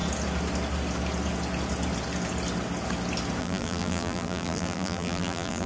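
Aquarium filter running: water trickling and splashing steadily, with a low steady hum underneath.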